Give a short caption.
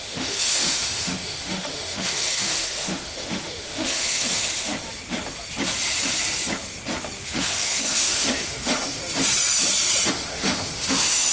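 Narrow-gauge steam locomotive letting off steam.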